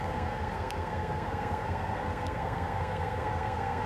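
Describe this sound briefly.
GM G22 diesel-electric locomotive's EMD twelve-cylinder two-stroke engine running steadily at low power, a low pulsing throb with a steady high tone over it.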